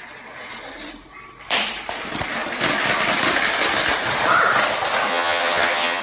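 Motorised Lego high-speed train running fast over plastic track: a dense rattle of wheels clattering over the track, with the motor whirring. It starts with a sharp knock about two seconds in.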